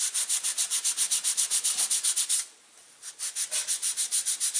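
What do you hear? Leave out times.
Sandpaper rubbing back and forth on the thin horizontal tail of an indoor hand-launch glider, thinning it down to save weight.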